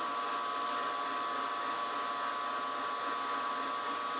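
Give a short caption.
Harbor Freight 40939 6x26 milling machine running a 3/4-inch end mill that is side-cutting a steel bar: a steady whine from the motor and gears under the cutting noise.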